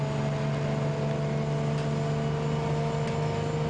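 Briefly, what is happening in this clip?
1994 New Flyer D40 bus's Detroit Diesel 6V92TA two-stroke V6 diesel under way, heard from inside the passenger cabin.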